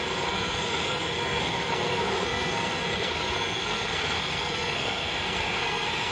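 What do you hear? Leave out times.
Jet engines of a Boeing 737 running at steady low power while it taxis and lines up on the runway: a steady whine over a rushing hiss, without spooling up.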